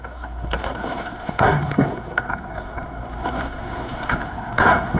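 Pressure flaking of flint: a copper-tipped flaker pressed against the edge of a flint flake resting on a wooden anvil, giving a few sharp clicks as small flakes snap off.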